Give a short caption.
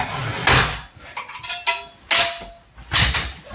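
Wooden slatted futon frame being folded up by hand: about five sharp wooden knocks and clacks as the hinged sections are lifted and swung into place.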